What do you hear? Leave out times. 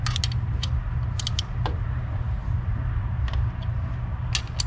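Ratcheting torque wrench clicking in short, irregular runs as the injector hold-down bolts are taken down in quarter turns, with a steady low hum underneath.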